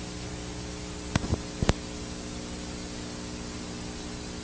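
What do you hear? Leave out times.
VHS tape playback noise.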